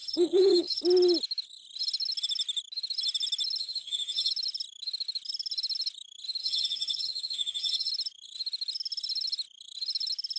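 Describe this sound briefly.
Night-forest ambience: insects chirping in a steady, evenly repeating high-pitched pulse.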